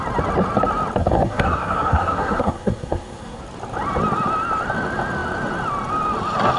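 Electric motor and geared drivetrain of an RC crawler truck whining as it climbs. The pitch wavers with the throttle, cuts out for about a second around three seconds in, then picks up again. A few sharp knocks come early on, louder than the whine.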